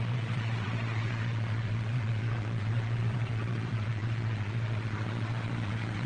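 Steady low hum with a faint hiss behind it, unchanging throughout.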